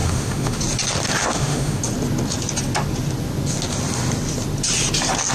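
Pages of a spiral-bound book being turned and handled: papery rustles and flicks in short bursts, a cluster about a second in and a longer rustle near the end.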